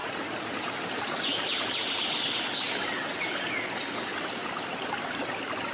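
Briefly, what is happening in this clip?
Steady rushing noise of flowing water, like a stream, with a few short high chirps now and then.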